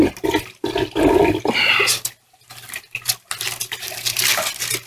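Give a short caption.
Dry phragmites reed stalks rustling and crackling in quick, irregular bursts as they are handled, laid against a pole and bound into a bundle.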